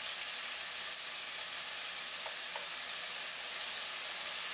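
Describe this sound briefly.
Thin pork slices sizzling steadily in a nonstick frying pan, with a few light taps of wooden chopsticks turning the meat.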